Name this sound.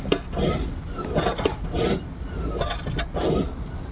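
gas strut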